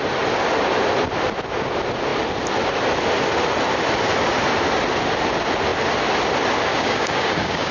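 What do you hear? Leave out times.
Ocean surf breaking on a sandy beach.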